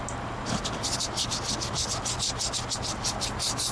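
Paintbrush bristles scratching quickly back and forth on a pumpkin's painted skin, faint, in short strokes about six a second that start about a second in.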